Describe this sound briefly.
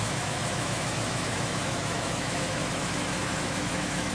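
Big-block Chevrolet V8 on an engine dyno idling at about 850 rpm.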